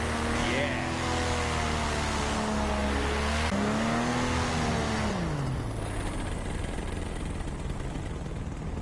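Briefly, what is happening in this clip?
Paramotor engine and propeller running at a steady drone.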